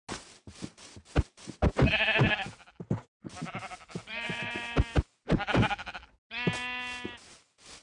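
A bleating animal calling repeatedly, about five calls each under a second long, the first with a wavering pitch. Scattered clicks and knocks fall between the calls.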